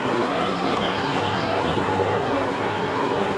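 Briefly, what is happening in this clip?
Steady, even rush of flowing river water.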